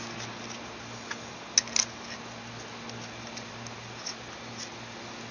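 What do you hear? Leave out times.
Small metal clicks and taps as screws are handled and driven into a ZF 5HP19 transmission valve body.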